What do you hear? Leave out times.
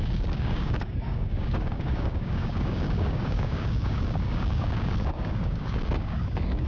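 Loud, steady wind buffeting on the microphone of a camera carried by a rider at full gallop, with a few sharp knocks.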